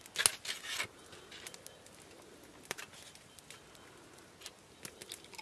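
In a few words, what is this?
campfire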